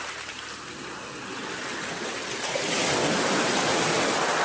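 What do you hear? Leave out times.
Sea surf.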